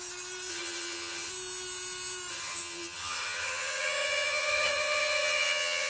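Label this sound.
rotary tool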